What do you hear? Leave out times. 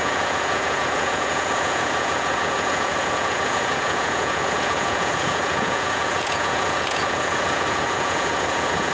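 Narrow-gauge diesel locomotive engine running steadily in the distance as the train approaches.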